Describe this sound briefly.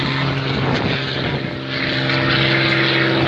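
Propeller aircraft engine drone overhead.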